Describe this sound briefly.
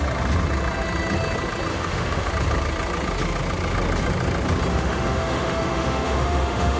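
JCB 4CX Stage V backhoe loader's turbocharged four-cylinder diesel engine idling steadily.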